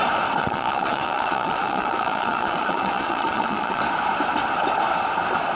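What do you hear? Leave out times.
Ride noise inside a 3 ft narrow-gauge steam railway carriage on the move: a steady rumble and rattle from the wheels and bodywork, with scattered clicks and knocks.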